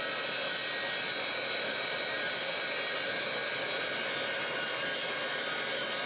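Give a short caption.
Evolution S380CPS 15-inch chop saw's carbide-tipped blade cutting through 1/2-inch-thick 4 by 8 steel angle: a steady, loud, high-pitched cutting noise that holds even throughout. The saw stays at speed under the load, without struggling or straining.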